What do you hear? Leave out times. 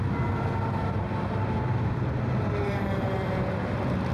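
Steady interstate traffic noise of cars, motorcycles and semi-trailer trucks passing below.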